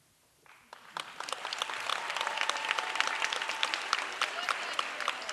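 Audience applause: after about a second of quiet, many hands start clapping and build quickly into steady applause.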